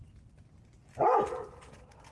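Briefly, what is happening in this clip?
Woodpecker pecking at a tree branch: faint, irregular taps.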